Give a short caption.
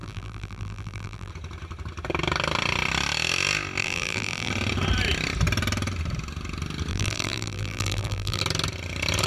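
ATV engines running and revving as the quads push through deep muddy water.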